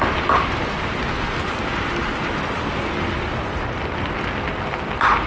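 Plastic rice paddle knocking and scraping against a steel rice pot and plate: two light knocks near the start and a sharper knock near the end, over a steady hiss of heavy rain.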